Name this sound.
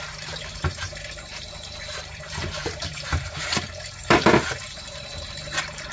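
bamboo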